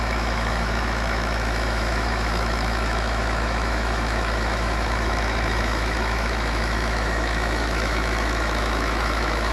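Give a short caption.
IMT 577 DV tractor's diesel engine running steadily while pulling a three-shank subsoiler through the field, growing slightly louder as it comes closer.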